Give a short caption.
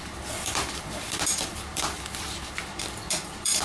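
A fork mashing ripe peeled bananas in a bowl.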